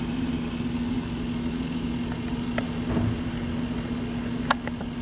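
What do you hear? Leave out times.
A steady low mechanical hum, with a few sharp clicks scattered through it.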